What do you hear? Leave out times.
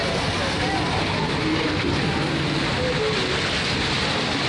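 Water pouring and splashing steadily into a water-play exhibit's trough, under the chatter of people nearby.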